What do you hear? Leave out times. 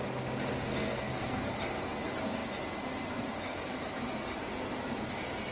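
Ryobi two-colour small offset press running, a steady mechanical whir with a constant low hum from its motors.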